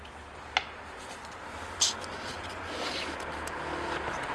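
Footsteps and small knocks on old, sagging wooden floorboards, with a sharp click about a second in and a louder knock about two seconds in, over a low steady hum.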